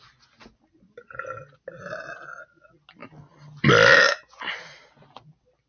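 A teenage boy's deliberately forced burp: one loud, short belch about four seconds in, after a few faint sounds from his mouth.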